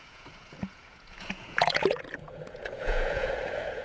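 Swimming-pool water splashing around a camera at the waterline, with a loud splash about two seconds in. About three seconds in the camera goes under and the sound turns to a steady, muffled underwater rush of bubbles.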